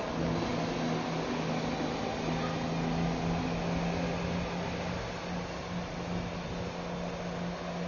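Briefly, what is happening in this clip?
A pair of British Rail Class 47 diesel locomotives, each with a Sulzer twelve-cylinder engine, working flat out at the head and tail of a passenger train as they start the steep climb of the Lickey Incline.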